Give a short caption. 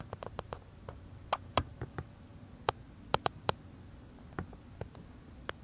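Sparse, irregular light clicks and ticks over a faint hiss.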